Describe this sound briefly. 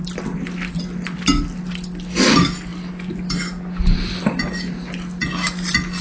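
Metal forks clinking and scraping on ceramic plates as two people eat noodles, in scattered small clicks.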